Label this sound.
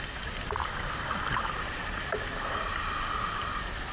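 underwater ambience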